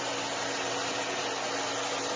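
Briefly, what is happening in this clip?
Handheld hair dryer blowing steadily: an even rush of air over a constant motor hum, with no change in speed or setting.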